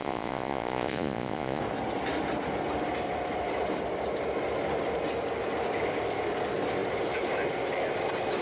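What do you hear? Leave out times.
Freight cars rolling past with the wheels clicking over the rail joints.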